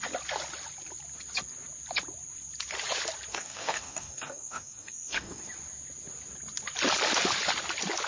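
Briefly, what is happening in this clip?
Hooked fish thrashing at the water's surface beside the boat.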